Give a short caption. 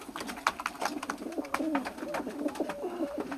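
Domestic pigeons of the Romanian gulerați (ruffled-collar) type cooing.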